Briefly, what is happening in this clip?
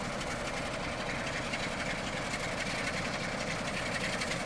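Sulzer-engined Electroputere LDE2100 (060-DA) diesel-electric locomotive's engine running steadily at the head of a freight train.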